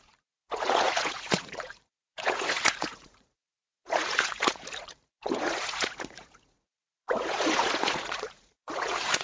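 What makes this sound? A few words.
water splash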